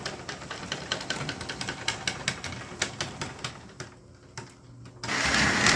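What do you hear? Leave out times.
HO-scale model freight cars rolling along sectional track, their metal wheels clicking over the rail joints in a steady run of clicks.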